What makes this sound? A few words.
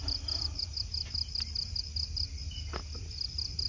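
insects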